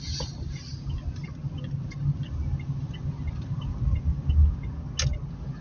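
Low, steady rumble of an Opel Meriva's engine and tyres heard from inside the cabin while driving slowly, with faint scattered ticks and a single sharp click about five seconds in.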